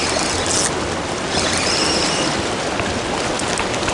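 Ocean surf washing steadily against a rocky shore, with a few light ticks in the second half.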